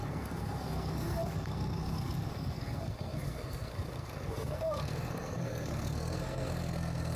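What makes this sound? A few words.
tractor engine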